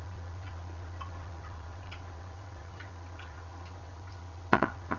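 A pull-tab tin can being cracked open: a few sharp clicks close together near the end. Underneath, a steady low hum and faint scattered ticking.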